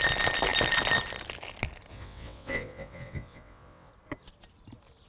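Ice rattling fast inside a cocktail shaker as it is shaken hard, stopping about a second in. Then one sharp knock, followed by a few scattered clinks of ice and glass as the shaker is opened and handled.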